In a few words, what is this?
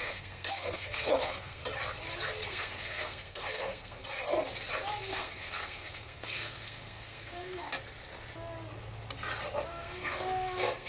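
frying pan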